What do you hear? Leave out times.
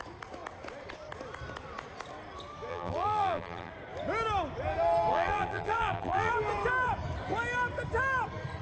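Basketball game play on a hardwood court: a ball dribbled and bouncing on the wooden floor, with short chirping sneaker squeaks as players cut and stop, and voices calling out in the hall.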